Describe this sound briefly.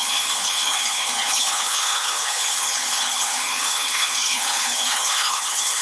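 Milwaukee M18 FUEL 6-1/2-inch brushless cordless circular saw cutting under load through two stacked half-inch OSB sheets in one long bevel cut. The motor and blade run steadily, their pitch wavering slightly as the saw is pushed along the board.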